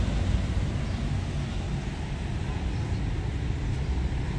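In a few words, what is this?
ambient noise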